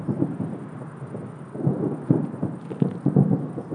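Aerial firework shells bursting in a finale barrage: a rapid, irregular run of overlapping low booms, densest about two to three and a half seconds in.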